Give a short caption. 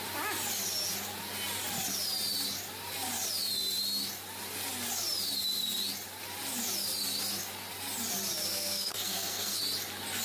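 Wood lathe running with a steady motor hum while a turning tool cuts the spinning blank.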